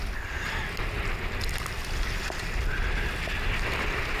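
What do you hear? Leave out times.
Sit-on-top kayak being paddled through choppy water: steady sloshing of water against the hull, with a low rumble of wind on the microphone.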